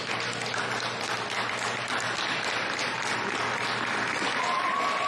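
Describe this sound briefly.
Audience applauding, clapping that starts right away and builds steadily louder.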